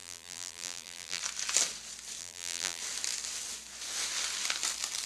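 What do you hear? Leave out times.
Clear plastic packaging crinkling and rustling in irregular bursts as it is handled.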